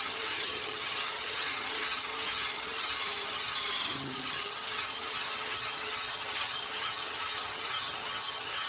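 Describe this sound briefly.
Electric angle grinder with an abrasive disc grinding a steel stair railing.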